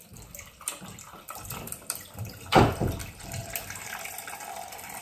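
Blended limeade being poured through a strainer over ice into a pitcher: a steady trickle of liquid, with one loud clunk about two and a half seconds in.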